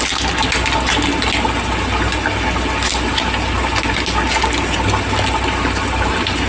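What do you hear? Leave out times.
Soup simmering in a metal wok on a gas burner.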